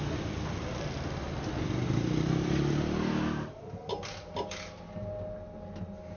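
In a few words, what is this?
street traffic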